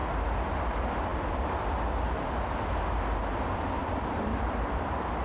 Westend, Berlin, Germany - Berlin's loudest sonic place?
This S-Bahn station sits in the middle of 2 motorways - the busiest route in and out of the city. Waiting there one is constantly surrounded and immersed in traffic. Sometimes you can't even hear the trains arriving. The Berlin Senate's publication on city noise describes this as Berlin's noisiest spot.